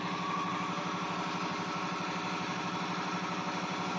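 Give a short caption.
1325 CNC wood router with linear automatic tool changer running: a steady machine drone made of stacked hum tones.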